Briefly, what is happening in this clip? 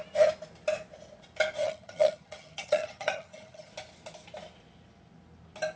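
Hand-crank can opener being turned around the rim of a metal can.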